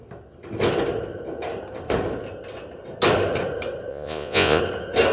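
Metal wire-mesh cage being knocked and shaken, rattling with a metallic ring. It starts faintly and builds, about half a second in, into a series of about five loud clanging hits roughly a second apart.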